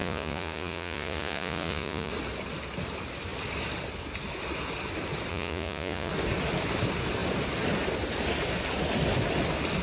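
Wind buffeting the microphone over waves washing against a rocky sea shore, a steady rough rush that swells a little about two thirds of the way through.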